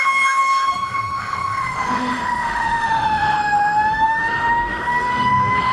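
Fire truck sirens sounding together: one in a rapid yelp of about three rising-and-falling sweeps a second, the other a steady high tone that sags in pitch about three and a half seconds in and climbs back.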